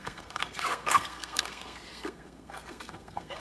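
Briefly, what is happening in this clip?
Foil-wrapped trading card packs crinkling and crackling as a stack of them is pulled from the box, fanned through and handled with gloved hands.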